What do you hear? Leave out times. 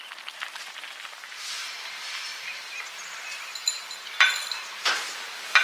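Kitchen cooking sounds: a steady hiss of fish stew simmering in a black pot.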